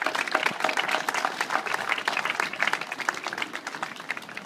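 A small crowd applauding: many hands clapping together, thinning and dying away near the end.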